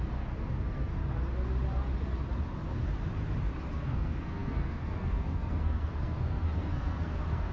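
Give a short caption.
City street traffic: cars passing with a steady low rumble.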